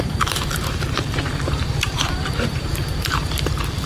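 Close-up sounds of a person eating roasted bird meat by hand: chewing, with a handful of short, sharp crunches and clicks as meat is bitten and pulled off small bones, the sharpest about two seconds and just past three seconds in.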